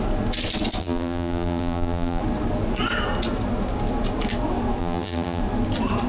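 Tattoo stencil transfer paper crinkling in short, sharp crackles as gloved hands press and smooth it onto the skin of the upper arm, over a steady low hum.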